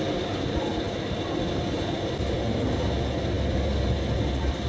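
Steady rumbling background noise, with a deeper low rumble coming in about halfway through.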